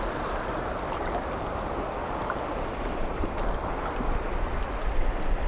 river Drava, Dvorjane - tiny stalk of poplar tree on paper
tiny stem, moved by water flow and wind, touching unfolded book, spoken words